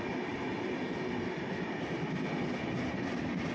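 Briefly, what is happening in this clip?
Indian Railways electric locomotive and AC double-decker passenger coaches rolling past: a steady rumble and rattle of wheels on rails.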